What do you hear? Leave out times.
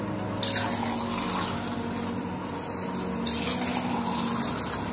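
Milky teh tarik with Milo being 'pulled': poured back and forth between two glasses from a height.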